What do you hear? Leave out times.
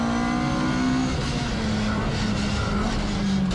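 Inside the cabin of a 1600 Mk2 Ford Escort rally car, its four-cylinder engine is revving up through the gears at full speed.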